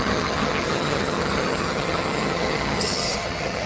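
EMD GP38 diesel-electric locomotive's two-stroke V16 engine running steadily as the unit rolls past and away along the yard track. A brief hiss sounds about three seconds in.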